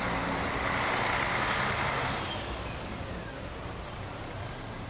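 Large tour coach passing close by, its engine running with a loud rushing hiss that fades after about two and a half seconds, leaving steady street traffic noise.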